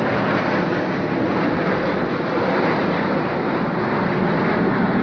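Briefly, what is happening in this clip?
Roar of a military jet formation, a large bomber with four fighter jets, flying overhead.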